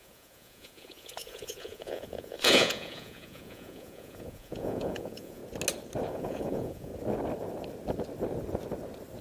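A single shotgun shot about two and a half seconds in, loud and sudden with a short echoing tail, at pheasants flushed from a hedgerow. A smaller sharp click follows about three seconds later, with low rustling around it.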